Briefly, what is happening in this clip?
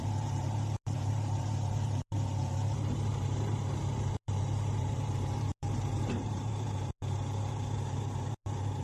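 Hydraulic grass baler's motor and pump running steadily.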